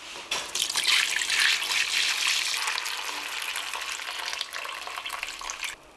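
Chicken stock poured in a steady stream from a pot into a cloth-lined strainer, splashing into the pooled broth. The pouring starts about half a second in, is loudest just after, eases off, and stops abruptly near the end.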